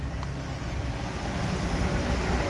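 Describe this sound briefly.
Steady low rumbling vehicle noise.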